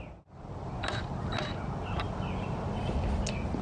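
Steady outdoor background noise with a few sharp clicks, the two loudest about half a second apart; the sound drops out briefly near the start.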